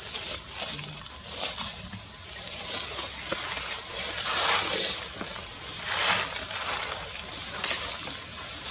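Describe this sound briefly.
Steady high-pitched insect drone throughout.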